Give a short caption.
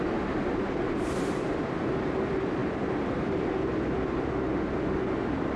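Steady hum and rumble of a Times Square Shuttle subway train standing at the platform.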